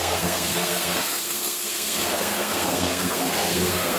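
Pressure washer running, its water jet blasting caked grass off the underside of a metal lawnmower deck: a motor hum under the hiss of the spray.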